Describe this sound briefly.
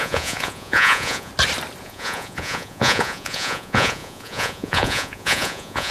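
Tongs tossing chunks of raw chicken in marinade in a plastic mixing bowl: irregular wet squishes with clicks and taps of the tongs against the bowl.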